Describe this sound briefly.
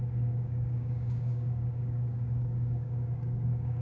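Steady low mechanical hum with a thin higher tone above it, unchanging throughout.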